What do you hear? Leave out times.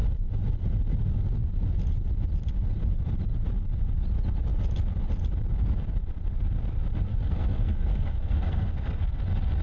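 A lashup of GE ES44AC and ET44AC diesel-electric freight locomotives approaching under power.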